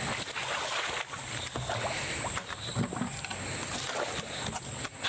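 Water sloshing and splashing among irregular knocks and rustles: a PVC-pipe eel trap being pulled out of flooded swamp ground and its live eels tipped into a plastic bucket.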